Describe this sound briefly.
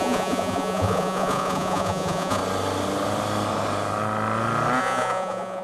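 Engine of a lifted 2004 Toyota pickup revving, rising and falling in pitch, as its 35-inch mud-terrain tyres spin through deep mud.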